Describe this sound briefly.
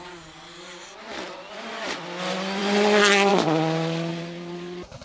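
Rally car engines revving hard as several cars pass one after another, each rising in pitch as it comes and dropping away after.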